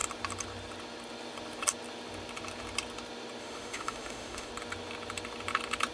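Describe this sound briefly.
Light clicks and taps of a screwdriver and small metal parts on a wooden-bodied transitional hand plane as it is put back together, a few knocks louder than the rest.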